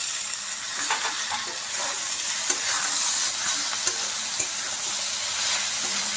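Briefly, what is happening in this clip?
Spinach and vegetables sizzling in hot oil in a pan while a steel spatula stirs them, scraping and clicking against the pan.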